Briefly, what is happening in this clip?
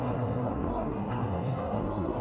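Ocean surf rushing steadily, with wind buffeting the microphone.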